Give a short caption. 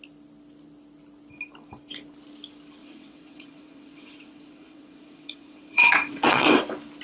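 Scattered small clicks of dry cereal being picked from a bowl and eaten.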